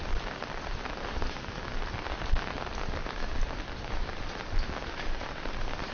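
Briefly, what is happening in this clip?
Heavy rain pouring and pattering on hard surfaces, dense with small drop ticks.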